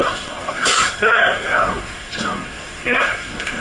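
A four-slice stainless-steel toaster popping up, with one sharp metallic clack about a second in as its spring-loaded carriage throws the bread rolls up.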